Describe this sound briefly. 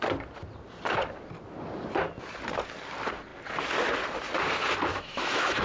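Camping gear being packed by hand: a run of sharp metal clanks and knocks as the panels of a stainless steel folding fire pit are taken apart and folded together, and crinkling of a kraft-paper bag of kindling.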